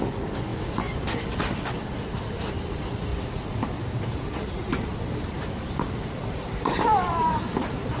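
Tennis racket strikes and ball bounces on a clay court during a rally: sharp single pocks at uneven intervals, the loudest about seven seconds in, followed by a brief falling vocal sound.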